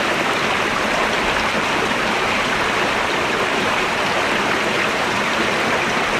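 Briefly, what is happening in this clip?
Steady rushing of a flowing stream.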